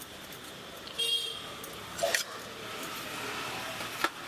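Road traffic running steadily, with a short vehicle horn toot about a second in and a few light clicks.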